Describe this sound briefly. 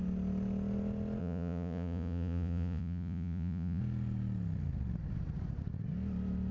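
Yamaha FZ-07's parallel-twin engine breathing through a Two Brothers full exhaust system under way, its note rising and falling with throttle and gear changes.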